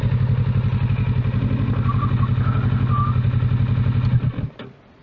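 Kawasaki Versys 650's parallel-twin engine idling steadily with an even pulsing beat, then cutting out abruptly about four and a half seconds in.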